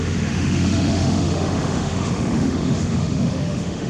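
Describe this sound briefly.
A motor vehicle passing by.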